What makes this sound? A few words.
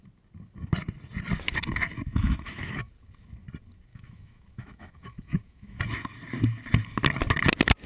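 water splashing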